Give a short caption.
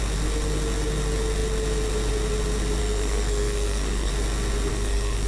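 Steady electrical hum and hiss in a dashcam recording, with a faint vehicle engine drone underneath that slowly rises and falls in pitch.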